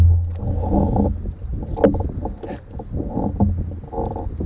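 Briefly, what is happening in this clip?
Aluminum canoe being paddled through choppy water: water sloshing and slapping against the metal hull with low thuds.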